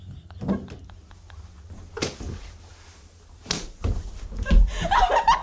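A few faint clicks and two sharp knocks, as of wood or a window frame being handled, then voices and laughter starting about four and a half seconds in.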